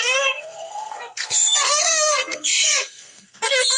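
Caged grey-headed swamphens (kalim) calling, with several short, harmonic, clucking calls in a row.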